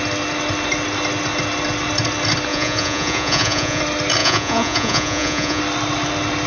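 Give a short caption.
Electric hand mixer running at a steady speed, its beaters whisking eggs in a bowl and now and then clicking against the bowl's side. This is the eggs being beaten with salt and pepper until foamy.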